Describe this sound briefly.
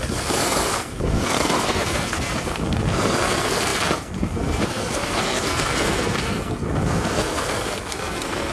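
Skis carving turns on a groomed piste: a steady rushing scrape of the edges on the snow that breaks off briefly at each change of turn.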